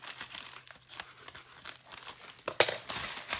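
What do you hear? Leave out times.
Scissors cutting through a plastic poly mailer bag, with the plastic crinkling in short sharp snips and rustles.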